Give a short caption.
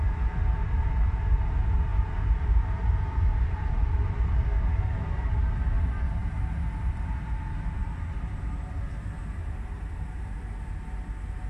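Steady industrial machinery noise.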